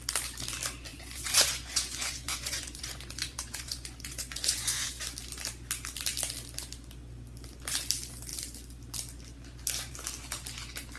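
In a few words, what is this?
foil wrapper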